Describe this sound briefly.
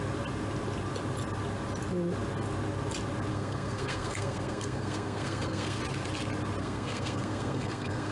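A person chewing a mouthful of fried chicken sandwich close to the microphone: scattered soft mouth clicks over a steady low room hum.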